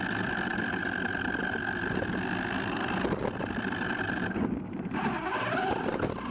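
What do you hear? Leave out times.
RC monster truck heard from on board.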